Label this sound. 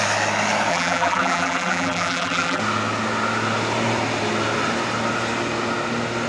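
bus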